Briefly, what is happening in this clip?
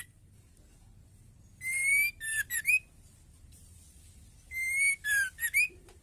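White-rumped shama singing.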